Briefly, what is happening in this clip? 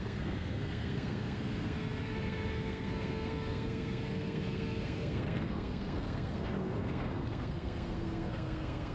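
Honda CBR600RR inline-four engine running through a Yoshimura exhaust as the bike pulls away from a stop.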